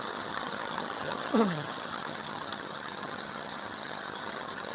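Steady rush of water pouring through a concrete pond spillway. About a second in, one short, loud sound slides down in pitch.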